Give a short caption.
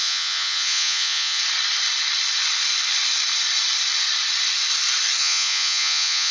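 Oxy-fuel torch flame hissing steadily as it plays into a crucible, melting placer gold.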